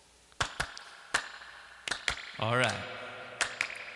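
A handful of sharp, irregular knocks and taps, with a short vocal sound about two and a half seconds in.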